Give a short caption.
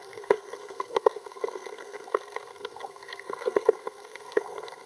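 Underwater ambience.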